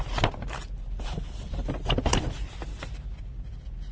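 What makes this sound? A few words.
paper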